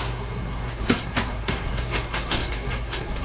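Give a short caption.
Scattered light clinks and clicks of metal cutlery and dishes as a fork is fetched, over a steady low hum.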